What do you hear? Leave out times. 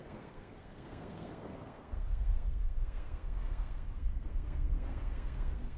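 Sea waves washing around a sailboat under way, with wind.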